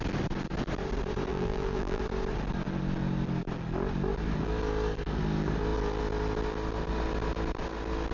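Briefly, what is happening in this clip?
CFMoto 400NK parallel-twin motorcycle engine heard from the rider's seat, pulling through the gears: its pitch climbs and drops back several times as it shifts. Steady wind rush buffets the microphone underneath.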